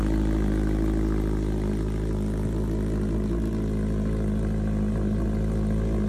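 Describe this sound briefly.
Kawasaki Ninja H2's supercharged inline-four through a Vandemon aftermarket exhaust, started from cold.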